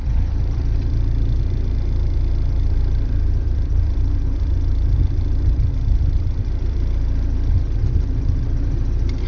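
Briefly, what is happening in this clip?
Steady low rumble of a sailboat's inboard engine running while the boat motors under way.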